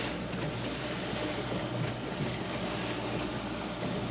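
Wind on the microphone and water noise aboard a small boat, a steady rushing with a low, even hum underneath.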